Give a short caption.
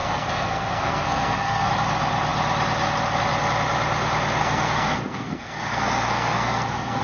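Heavy diesel truck engines running at idle, a steady low hum. The sound changes abruptly a few times.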